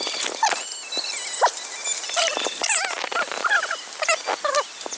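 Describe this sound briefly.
A hand splashing and sloshing in shallow muddy stream water while groping for crabs.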